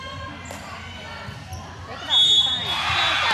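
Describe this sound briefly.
Indoor volleyball rally: the ball is hit and bounces on the court amid shouting from players and spectators.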